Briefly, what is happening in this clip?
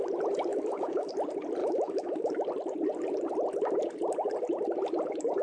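Continuous aquarium bubbling: a dense stream of small air bubbles rising through water, many quick little bubble sounds running together without a break.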